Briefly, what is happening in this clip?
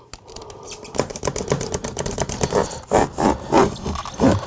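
Utility knife sawing through pink extruded-polystyrene foam insulation board along a metal straightedge.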